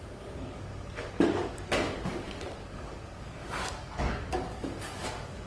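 A series of short, quiet scrapes and rustles as a plastic spreader works mixed body filler off a cardboard box, with handling of the box.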